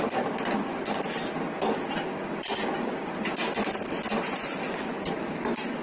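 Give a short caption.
Metal kitchen utensils clinking and knocking against cookware in irregular, scattered taps, over a steady faint background hiss.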